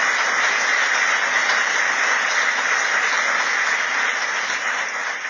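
Audience applauding, a steady wash of clapping that dies away near the end.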